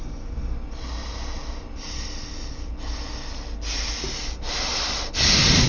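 A man's heavy, harsh breathing through the nose and mouth in building rage: hissy breaths about a second apart at first, coming faster and getting much louder near the end.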